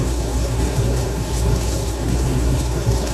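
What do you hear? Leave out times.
Chopped onion, sweet peppers and sausage pieces sizzling in a skillet over a gas burner, stirred now and then with a few sharp clicks.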